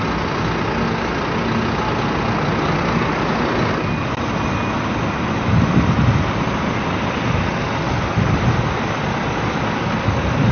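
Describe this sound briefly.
Heavy lorry's diesel engine running as the lorry pulls away slowly.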